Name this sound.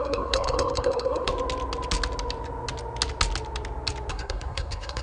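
computer keyboard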